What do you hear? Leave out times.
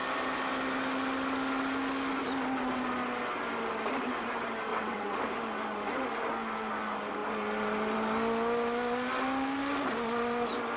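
Turbocharged Honda K22 four-cylinder engine of a Honda NSX race car, heard from inside the cockpit under hard acceleration. Its pitch climbs through each gear and drops sharply at several quick upshifts.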